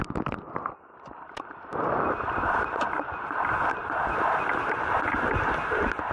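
Water sloshing and splashing over a Nikon AW100 waterproof camera as it goes under the surface in the first second. It then gives way to a muffled, steady hiss heard through the submerged camera, with scattered small clicks and knocks.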